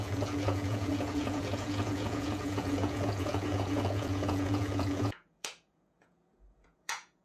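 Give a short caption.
Meat grinder running with a steady motor hum as its auger churns ice cream through the plate.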